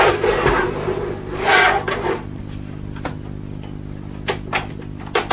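Plastic rustling and scraping, then sharp clicks, from an Xbox 360's grey plastic side cover. A small flathead screwdriver is being pushed into the cover's clips while the cover is pulled off. There are two longer scraping bursts in the first couple of seconds and several short clicks later on, over a steady low hum.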